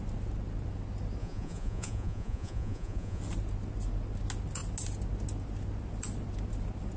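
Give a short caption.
Scattered small clicks and taps of needle-nose pliers twisting thin wire around wooden craft sticks.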